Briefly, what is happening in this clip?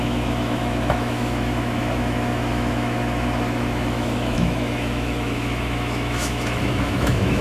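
Steady electrical hum of aquarium equipment with a light hiss of moving water.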